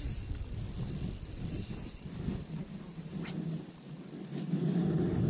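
Fishing reel clicking rapidly as a hooked trout that is putting up a fight is played and reeled in.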